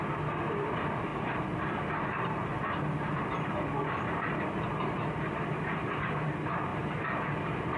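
NR and 81 class diesel-electric locomotives hauling a loaded steel train: a steady low engine drone under an irregular run of clicks and clacks from the wagons' wheels over the rail joints.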